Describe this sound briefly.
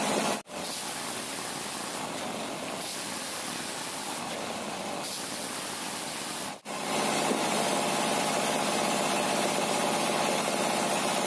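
Single-cylinder diesel engine driving a homemade table circular saw, running steadily with the blade spinning.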